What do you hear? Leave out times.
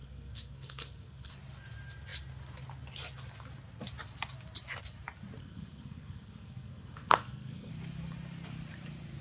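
Young macaques at play, with a scattering of short, sharp squeaks and clicks.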